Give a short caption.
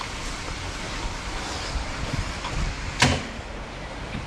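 Steady low rumble of road traffic.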